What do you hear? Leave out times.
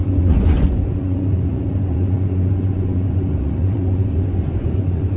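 Caterpillar 320C hydraulic excavator heard from its cab: the diesel engine runs steadily with a deep hum while a higher whine cuts in and out as the boom and bucket are worked, digging soil and loading a dump truck. A few brief knocks stand out.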